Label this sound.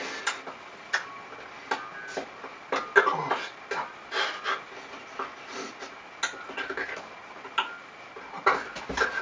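hands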